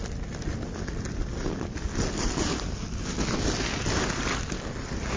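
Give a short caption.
Close, irregular rustling and crinkling of material being handled and shifted.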